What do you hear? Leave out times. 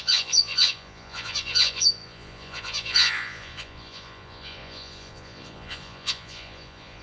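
Zebra finches calling.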